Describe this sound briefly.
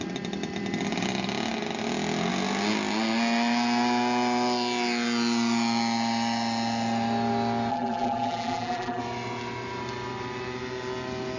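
Two-stroke Evo 35 engine of a Hangar 9 P-47 radio-control model plane at full throttle.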